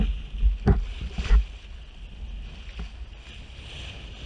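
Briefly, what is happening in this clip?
Dufour T7 sailboat beating through chop: a steady low wind rumble on the microphone and rushing water, with irregular thuds and splashes as the hull meets the waves.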